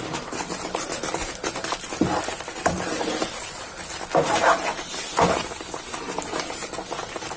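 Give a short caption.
Wooden spoon stirring thick semolina halva in a frying pan: irregular knocks and scrapes of the spoon against the pan over a faint hiss.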